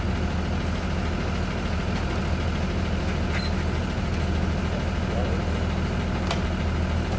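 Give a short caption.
School bus engine idling steadily with a low hum, with a few brief sharp clicks along the way.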